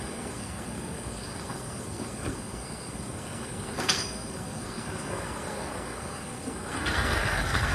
Mogimachi, Nagasaki, Nagasaki Prefecture, Japon - Chime
Few hours after Chaba typhoon in Mogi.